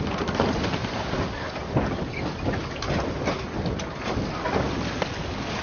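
Wind on the microphone: a steady rushing noise with brief, irregular gusty flares.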